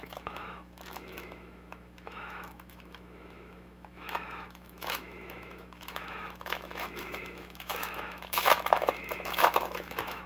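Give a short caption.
Foil wrapper of a Panini Contenders football card pack crinkling as fingers work its crimped seam.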